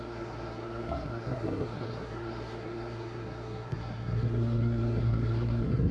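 Small motorboat's engine running steadily as the boat moves along the river, growing louder about four seconds in.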